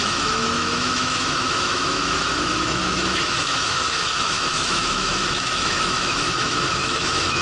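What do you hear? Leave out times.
Interior of a moving route bus: the engine runs under load.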